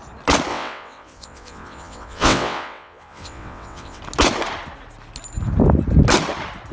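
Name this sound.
gunshot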